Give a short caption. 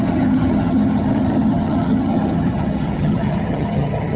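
Fire truck's diesel engine running at a steady drone, powering the pump that feeds the hoses and the aerial ladder's water stream.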